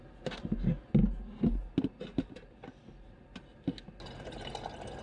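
Clicks and clunks of a stainless electric kettle being handled against a water jug, then, about four seconds in, water running steadily from the jug's spigot into the kettle as it fills.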